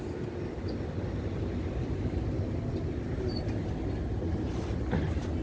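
Steady low hum inside a Taiwan Railways EMU700 commuter train car standing at a platform, with a single short knock near the end.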